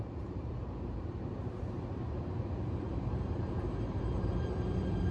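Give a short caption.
PATH PA5 subway train running, a low rumble growing steadily louder.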